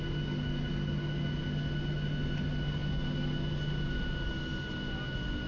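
Cabin noise of a Boeing 737-700 taxiing after landing: a steady rumble from its CFM56-7 engines at taxi power with a thin, steady whine over it. A low hum in the rumble drops out about three and a half seconds in.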